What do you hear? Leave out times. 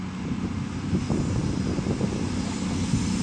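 CrossCountry Class 220 Voyager diesel multiple unit passing through, its underfloor diesel engines running with a low steady tone and its wheels hissing on the rails.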